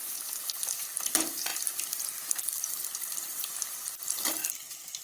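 Batter-coated paneer cubes deep-frying in hot oil in an aluminium kadai, a steady crackling sizzle. A slotted steel spoon knocks against the pan three times, about a second and a half apart.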